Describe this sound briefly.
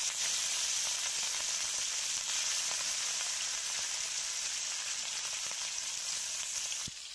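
Turmeric-marinated fish steaks sizzling as they shallow-fry in hot oil in a pan.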